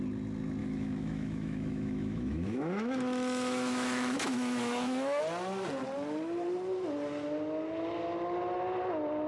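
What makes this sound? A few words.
race car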